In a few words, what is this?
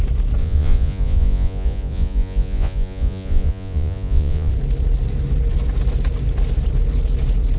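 vehicle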